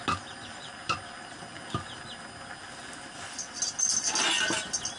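A metal spatula knocking on a cooking pot three times, a second or so apart, then a short, louder burst of clattering and rustling about four seconds in.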